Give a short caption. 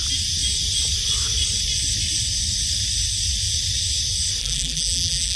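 A steady chorus of night insects, a continuous high-pitched shrill trilling, over a low rumble.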